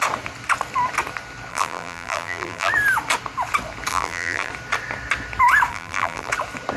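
Newborn beagle puppies nursing: a few short, high squeaks and whimpers over frequent sharp, wet suckling clicks.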